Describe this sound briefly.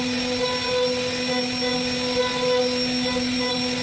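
CNC router spindle whining at a steady high speed as its bit carves into a wooden door panel, a constant pitched hum with a hiss of cutting over it.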